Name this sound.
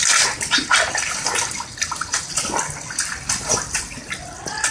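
dog with hose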